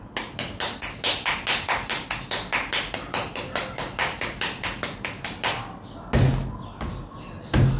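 Hands patting a ball of corn masa flat between sheets of plastic to shape a tortilla, a quick even run of slaps about four to five a second. Near the end come two louder low thumps.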